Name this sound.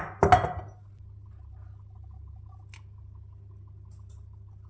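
kitchenware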